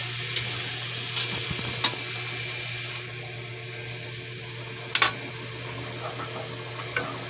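Minced garlic and onion frying in melted butter: a steady sizzle with a few sharp pops.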